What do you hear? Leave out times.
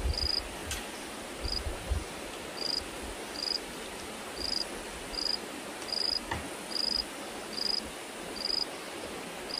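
Insect chirping.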